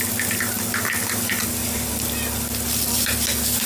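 Lump crab meat sizzling in hot olive oil in a copper frying pan, a steady hiss broken by many sharp crackles and pops. Near the end metal tongs click against the pan as the meat is broken up.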